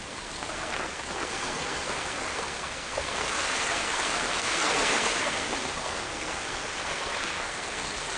大菓葉漁港, Xiyu Township - Small beach
Small beach, Sound of the waves
Zoom H6+Rode NT4
Penghu County, Xiyu Township, 22 October 2014, 15:12